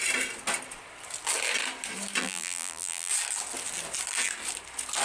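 Blue plastic protective film crinkling and rustling in irregular bursts as it is pulled off a stainless-steel gas stove. The steel stove body knocks sharply once at the start as it is shifted.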